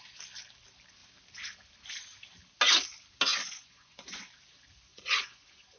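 Spatula stirring sliced chillies, tomato and shallots in a wok: a string of short scraping swishes, about six of them, over a faint sizzle of frying oil.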